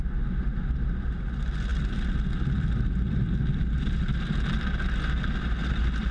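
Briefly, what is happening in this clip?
Automatic car wash dryer blowers blasting air over the car.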